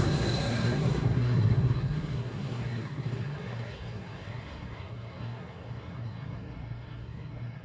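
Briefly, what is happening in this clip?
Metra diesel commuter train moving away.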